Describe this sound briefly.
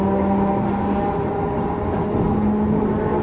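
A streetcar running on its track: the electric traction motors and gears give a steady whine that slowly rises in pitch as the tram gathers speed, over a constant rumble of wheels on rail.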